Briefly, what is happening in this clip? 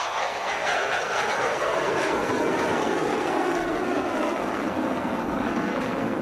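Grumman F-14 Tomcat's twin jet engines at takeoff power as it climbs away, a loud steady roar with a slow downward-sweeping whoosh through it as the jet recedes.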